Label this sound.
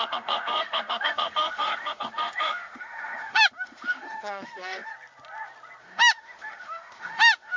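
snow goose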